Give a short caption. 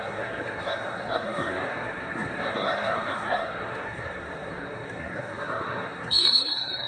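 Voices of spectators and coaches echoing in a school gym during a wrestling bout, with three short, high referee's whistle blasts spread through it.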